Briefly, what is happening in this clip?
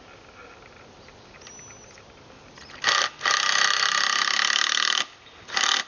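Cordless drill driving three-inch exterior deck screws through a wooden French cleat into a tree trunk.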